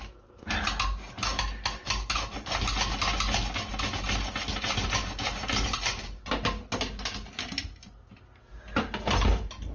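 Hacksaw blade cutting a metal toilet-seat hinge bolt: quick back-and-forth rasping strokes for several seconds, a quieter pause, then a few more strokes near the end.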